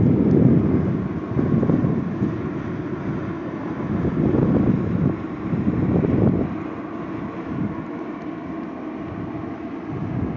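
Double-deck passenger train rolling along the track: a low rumble of wheels on rails that swells and fades in waves for the first several seconds, then settles into a steadier, quieter run, with a faint steady hum above it.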